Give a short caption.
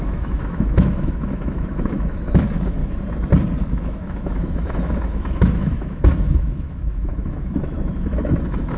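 Aerial fireworks exploding: about two dozen sharp bangs at irregular intervals, heard from inside a car, over a steady low rumble.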